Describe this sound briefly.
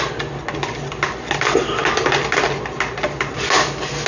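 A utensil clicking and scraping against a plastic food container while stirring a butter and seasoning sauce to work out the lumps.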